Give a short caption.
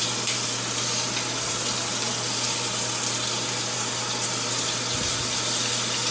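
Steady sizzling of bone-in pork chops searing on a hot ridged grill pan, with green beans frying in oil alongside, over the steady hum of a range hood fan.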